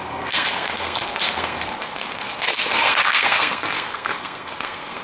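Plastic shrink-wrap on a Blu-ray case crinkling and crackling as it is picked at and pulled, in irregular scratchy rustles that are loudest about two and a half seconds in. The wrap sits very tight and is hard to get off.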